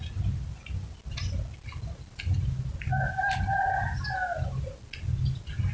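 A rooster crowing once, a single held call of about a second and a half that falls away at the end, midway through. Under it, the low, regular thud of walking footsteps about twice a second.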